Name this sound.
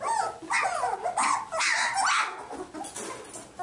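puppy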